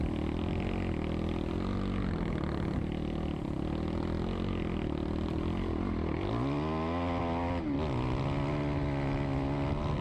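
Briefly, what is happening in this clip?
Quad (ATV) engine heard from on board while riding. The engine note climbs and falls as the throttle is opened and shut, dropping sharply and winding back up several times.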